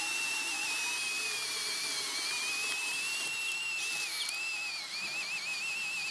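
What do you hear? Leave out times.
Cordless drill in low gear boring a large hole in wood.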